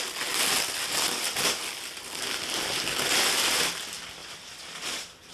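Clear plastic packaging bag crinkling and rustling as it is pulled open and a purse is drawn out of it, busy for about four seconds and then quieter.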